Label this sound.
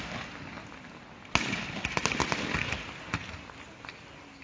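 fireworks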